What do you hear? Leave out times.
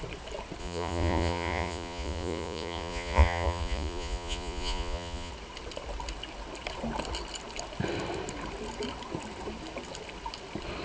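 Scuba diver's exhaled bubbles from the regulator, heard underwater.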